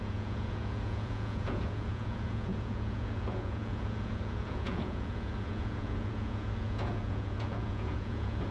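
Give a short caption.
Steady low drone of heavy diesel machinery as a CAT log loader grapples logs off a logging truck, with scattered knocks and clunks of logs.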